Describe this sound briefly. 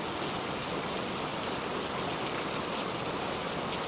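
Steady rain falling, an even hiss flecked with the patter of individual drops.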